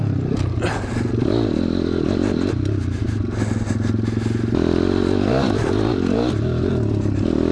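Pitbike's YX 180 single-cylinder four-stroke engine running while being ridden, its pitch rising and falling with the throttle, with a sharp clatter about half a second in.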